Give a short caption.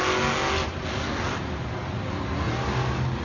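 Several monster trucks' supercharged V8 engines running and revving as they drive round the arena floor. Their pitch rises and falls over and over above a steady low drone.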